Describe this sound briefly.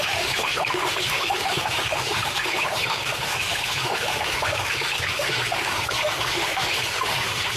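A small fountain jet splashing steadily into a garden pond, a continuous trickling patter of falling water.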